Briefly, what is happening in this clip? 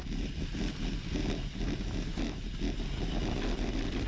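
Steady rumbling wind and road noise with frequent small knocks and rattles, as from a camera carried on a mountain bike riding a trail.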